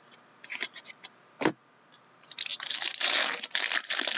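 Trading cards handled with light clicks and one sharp click, then, about two and a half seconds in, an Upper Deck Trilogy hockey card pack being torn open, its wrapper crinkling loudly.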